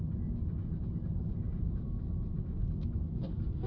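Dashcam recording inside a moving car: a steady low rumble of engine and road noise. There are a couple of faint knocks about three seconds in, and a two-tone car horn sounds briefly near the end.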